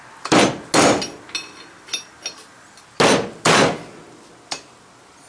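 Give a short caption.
Hammer blows driving a new wheel-bearing race into a 1985 Chevy K10 front hub.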